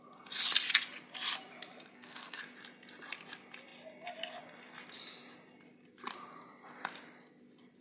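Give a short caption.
Kitchen knife cutting khoya barfi and scraping against a steel plate, with pieces being lifted and shifted.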